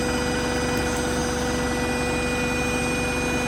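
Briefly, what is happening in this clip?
Beko WTK104121A front-loading washing machine in a high-speed spin, its motor and drum giving a steady, even hum with a constant whine. The spin is running smoothly.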